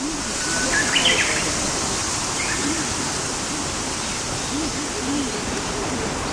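Outdoor ambience of a steady hiss with faint distant voices, and a bird chirping briefly about a second in.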